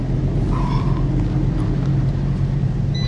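Steady low hum of a BMW car's cabin on the move, with a short sharp click near the end.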